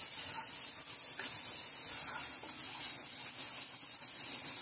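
Sliced onions and whole spices sizzling in hot oil in a pot, stirred with a wooden spoon: a steady hiss.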